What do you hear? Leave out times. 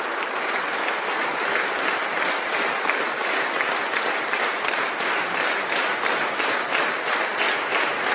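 Large seated audience applauding steadily.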